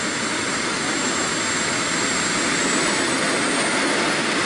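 A model jet's small gas-turbine engine running on the ground: a steady rush of noise with a thin high whine. Around three seconds in the whine climbs in pitch and the sound gets a little louder as the turbine speeds up.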